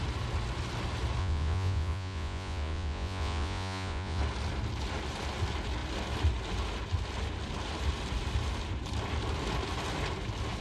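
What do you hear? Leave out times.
Heavy rain pelting a car's roof and windshield, heard from inside the cabin as a dense, steady hiss with a deep rumble underneath.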